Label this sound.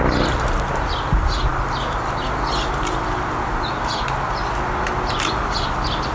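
birds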